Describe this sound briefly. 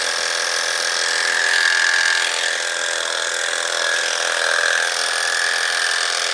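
Electric dog grooming clippers running steadily with an even high-pitched whine, shaving a standard poodle's coat.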